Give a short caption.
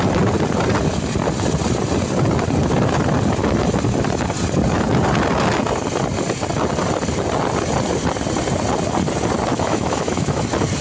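Honda XR250 dirt bike's single-cylinder four-stroke engine running under way, heard from the rider's seat.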